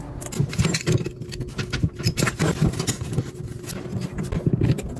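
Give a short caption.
Toilet parts and packaging being handled and fitted.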